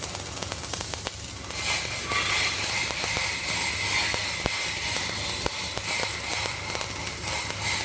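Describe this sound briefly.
Flux-cored arc welding.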